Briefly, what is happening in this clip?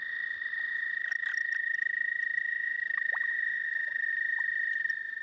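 Male toads giving their spring mating trills.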